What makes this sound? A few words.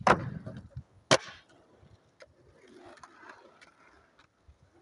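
skateboard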